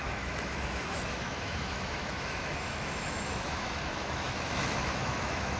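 Steady urban ambience: a continuous low rumble and hiss of distant street traffic, with no distinct calls standing out.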